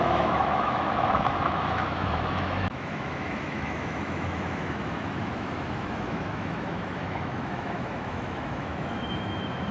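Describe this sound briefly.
Road traffic: cars driving past on a busy city road.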